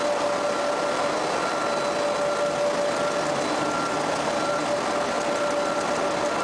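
Paper napkin making machine running: a loud, steady mechanical din with a constant high whine.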